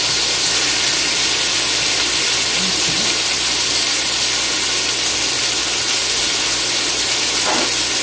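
Onions, peppers and chicken frying in a big skillet: a steady, even sizzle.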